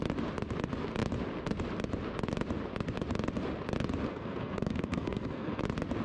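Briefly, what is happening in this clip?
Aerial fireworks going off in a dense, unbroken barrage.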